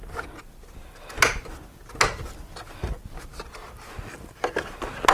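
Plastic push clips snapping into place as a plastic bezel frame is pressed onto a 3rd gen Toyota Tacoma grille: three sharp clicks, two close together about a second in and one near the end, with light plastic rubbing and ticking between.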